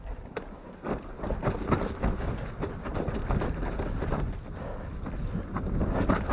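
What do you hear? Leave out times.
Mountain bike rattling down a muddy, rocky trail: tyres rumbling over stones and roots, with the frame and chain knocking. Wind buffets the microphone throughout.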